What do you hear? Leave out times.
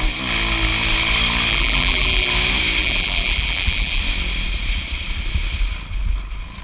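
Dirt bike engine heard from on board, revving hard and climbing in pitch through the gears again and again.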